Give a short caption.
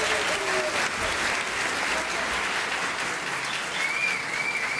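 Audience applauding after a piece ends, with a few voices calling out over the clapping.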